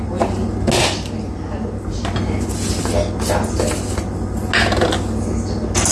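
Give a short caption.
Scattered knocks and clicks of small kitchen containers being handled and set down on a countertop.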